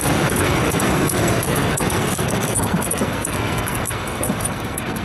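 Surf breaking on the shore, with wind noise and a scatter of sharp, crackling clicks. The sound cuts off abruptly near the end.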